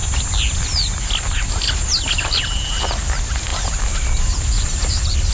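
Scattered bird chirps and short falling whistles over a steady high hiss and a low rumble of open-air background.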